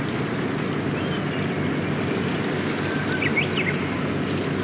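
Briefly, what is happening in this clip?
Steady low rumble of open-air harbour ambience.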